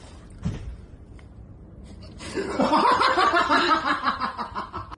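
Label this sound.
laughter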